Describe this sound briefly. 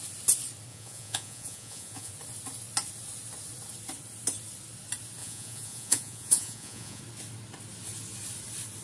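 Minced pork sizzling in a stainless steel wok while a slotted metal spatula stirs and breaks it up.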